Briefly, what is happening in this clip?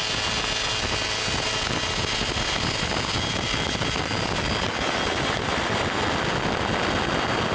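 Ultralight aircraft's pusher engine and propeller running at low throttle while lining up.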